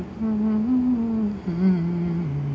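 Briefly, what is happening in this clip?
A man humming a short tune with closed lips.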